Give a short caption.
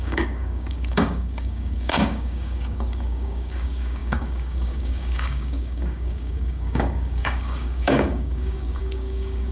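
A swivel-head flat mop knocking and clacking against its plastic wringer bucket and the tiled floor, about six sharp knocks.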